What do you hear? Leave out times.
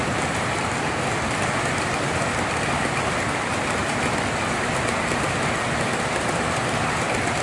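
S gauge model freight train rolling past on the layout track: a steady rolling noise of many cars' wheels running over the rails.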